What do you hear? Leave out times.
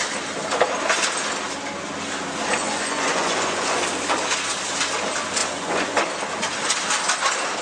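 Cat 328D demolition excavator's hydraulic crusher jaws biting into concrete, with broken concrete cracking and falling in irregular sharp knocks over the steady hum of the diesel engine.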